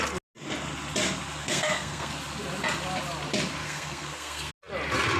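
Chicken pieces sizzling in spiced oil and sauce in a large aluminium cooking pot, stirred with a long metal spatula that clinks against the pot a few times. The sound breaks off briefly twice, and grows louder and busier near the end.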